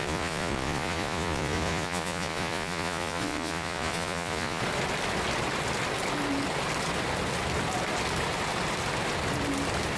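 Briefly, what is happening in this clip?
Shallow water running and splashing over ground and stones, a steady dense rain-like patter.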